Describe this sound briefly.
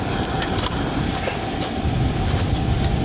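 Hands working inside a metal air handler cabinet: scattered small clicks and taps over a low rumble of handling noise, with a steady hum underneath.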